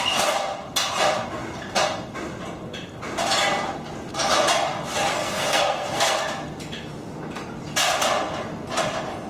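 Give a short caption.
Irregular hammer blows on a wooden fascia board, about a dozen over the stretch, each ringing on briefly.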